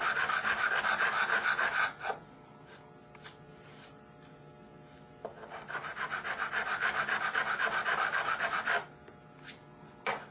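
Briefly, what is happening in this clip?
A StewMac curved fret-crowning file rasping back and forth on nickel fret wire, rounding the flat landing left on top of the frets after levelling. There are five spells of quick filing strokes with short pauses between them, and a few light clicks in the pauses.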